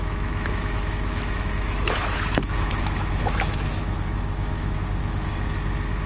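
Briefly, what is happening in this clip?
A hooked carp splashing and thrashing at the water's surface several times as it is played in toward the landing net, over a steady low rumble.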